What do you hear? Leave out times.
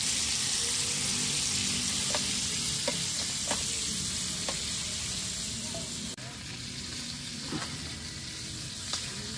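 Food sizzling as it fries in a pan, with a few sharp clicks scattered through.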